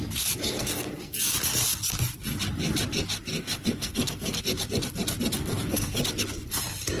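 A coin scraping the coating off a scratch-off lottery ticket: faint, quick, repeated scratching strokes.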